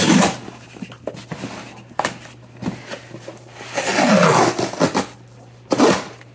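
Cardboard Priority Mail box being handled and turned on a cork desk: scattered light knocks and scrapes, with short rustles near the start, around four seconds in, and a sharper scrape about six seconds in.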